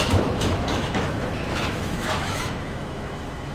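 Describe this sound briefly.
Old Otis car elevator cage moving down its shaft.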